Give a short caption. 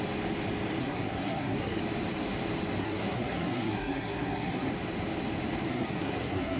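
Steady cabin noise of an Airbus A320-232 in flight, heard from a window seat beside the wing: the drone of its IAE V2500 turbofan engines and the rush of air, with a steady hum under it.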